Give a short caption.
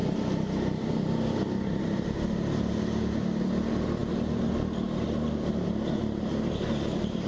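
Go-kart engine running under racing load, its revs rising and falling steadily through the laps.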